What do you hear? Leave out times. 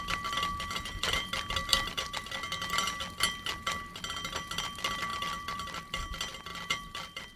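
Water making a dense, fast crackle of tiny clicks and pops, with a few steady ringing tones running through it.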